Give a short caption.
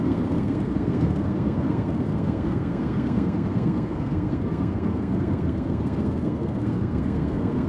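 Steady road and tyre noise heard inside a car cruising at freeway speed: an even low rumble.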